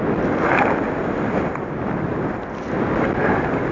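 Steady rush of wind across a helmet camera's microphone while skiing downhill, mixed with the hiss of skis running on groomed snow.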